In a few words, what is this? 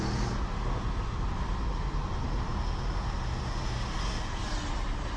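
car engine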